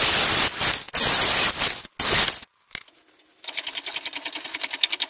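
Hand file scraping on the steel flange of a wheel hub: three long strokes, then after a short gap a fast, even run of short scraping ticks.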